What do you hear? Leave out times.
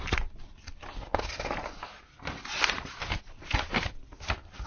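Thin paper pages of a large hardback book turned quickly by hand, one after another: a continuous run of short papery swishes and flutters.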